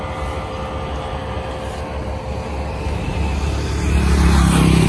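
Road traffic: a vehicle's engine running low and steady, growing louder from about three and a half seconds in as it draws near.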